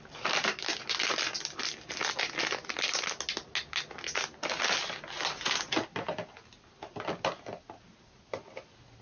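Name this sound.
plastic packaging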